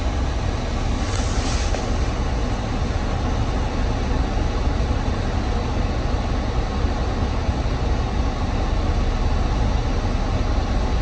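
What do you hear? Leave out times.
Jeep Wrangler JK's 3.6-litre Pentastar V6 idling steadily, heard from inside the cabin as an even low rumble.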